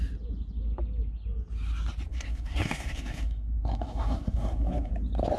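Hands handling packaging: a foam insert and a cardboard box with its inner tray rustling and scraping, with scattered light clicks and a louder knock near the end, over a steady low rumble.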